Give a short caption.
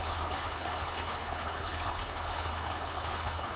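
Diesel engine of a rail track maintenance vehicle running steadily.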